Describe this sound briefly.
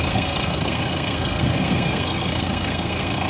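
Toyota 1KZ-TE 3.0-litre four-cylinder turbodiesel idling steadily close to the tailpipe, shortly after a cold start.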